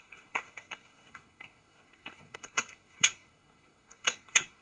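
A string of small, irregular clicks and taps, about fifteen over a few seconds, with the sharpest a little past the middle and near the end.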